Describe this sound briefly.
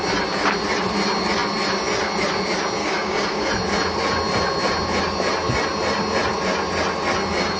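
Honeybees buzzing steadily around opened honeycomb frames, with a few light knocks and scrapes from a hand uncapping fork working the comb.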